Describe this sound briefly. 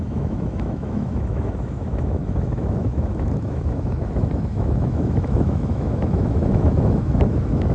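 Harley-Davidson Road King's V-twin engine running as the motorcycle rides along, mixed with wind rushing over the microphone.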